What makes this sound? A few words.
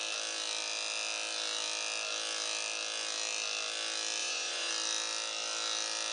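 hair clippers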